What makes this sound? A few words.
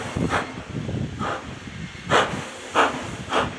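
steam locomotive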